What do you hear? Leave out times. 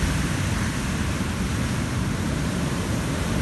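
Heavy ocean surf breaking and washing up a sand beach: a steady roar of breaking waves and foam that swells several times as waves come in.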